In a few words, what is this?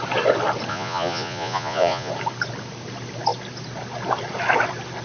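water splashing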